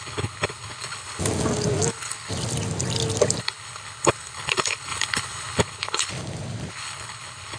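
Water trickling faintly from a tipped plastic water bottle over hands and into a carved wooden basin. Several sharp clicks and knocks come as the bottle is handled, the loudest about six seconds in.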